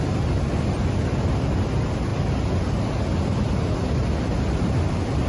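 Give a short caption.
Minoh Falls waterfall.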